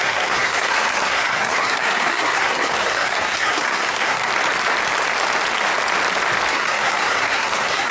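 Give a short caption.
Audience applauding. A few separate claps come first.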